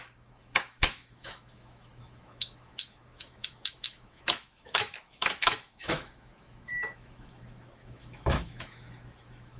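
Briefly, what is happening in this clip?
Typing on a computer keyboard.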